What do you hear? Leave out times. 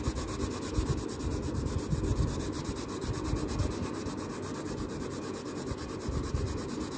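Derwent Academy colour pencil shading on paper: the pencil lead scratches across the sheet in quick, steady back-and-forth strokes.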